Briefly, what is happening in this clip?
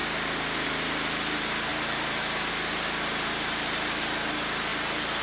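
Wood-Mizer LT15 band sawmill running steadily at speed while its band blade is pushed through a log.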